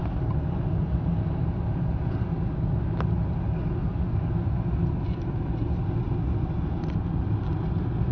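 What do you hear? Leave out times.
Homemade diesel-fired foundry furnace burning at full heat while melting iron: a steady low roar with an even hum running through it.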